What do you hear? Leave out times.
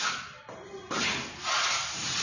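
Wooden hand float rubbing over a freshly laid cement plaster floor in quick back-and-forth strokes, with a few short pauses. The float is smoothing the floor ready for porcelain tile.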